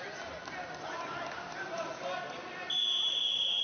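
Voices chattering in a large hall with scattered thuds, then about three seconds in a scoreboard buzzer sounds a loud, steady high tone for just over a second, marking the end of the wrestling bout.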